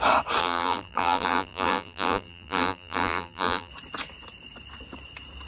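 A person slurping ramen noodles: about ten quick, noisy slurps over the first four seconds, then a few faint mouth clicks.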